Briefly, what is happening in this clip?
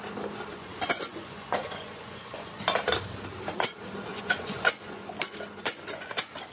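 Pressed steel halves of LPG gas cylinders clattering and scraping as they are handled and worked against a roller machine, in a long run of irregular metallic clanks and clinks.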